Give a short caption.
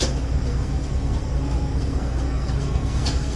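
The running engine and road noise of a city bus, heard from inside the cabin as a continuous low drone.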